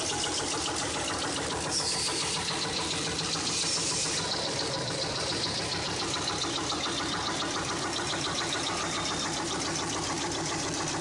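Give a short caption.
A PVC profile extrusion line running: a steady machinery drone from its motors and drives, with a few constant hum tones and no change in level.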